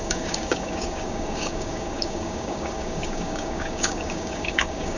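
Close-up chewing and wet, sticky mouth sounds of a person eating sticky, sinewy beef stew with rice. There are small smacking clicks throughout and one sharper click about four seconds in.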